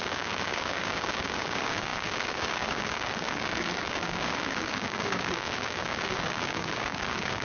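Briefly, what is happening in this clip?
Steady rain falling on wet pavement, a constant even hiss with the patter of drops.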